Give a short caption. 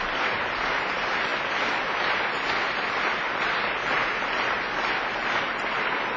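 Audience applauding.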